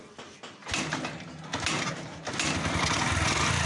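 A 125 cc motorcycle engine starting up: it fires about a second in and settles into a steady run from about two and a half seconds. It is being run to test the charging after its stator was converted to full-wave.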